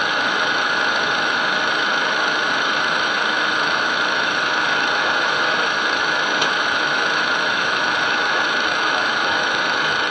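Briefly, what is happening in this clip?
Steady cockpit noise of a Cessna Citation business jet on final approach: an even hiss of engines and airflow with a constant high whine on top.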